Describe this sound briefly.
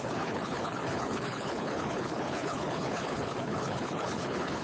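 Old diesel locomotive hauling a passenger express at speed, heard from an open coach door: the engine working under power, mixed with wheel-on-rail and rushing-wind noise.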